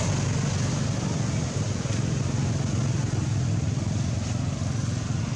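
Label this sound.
engine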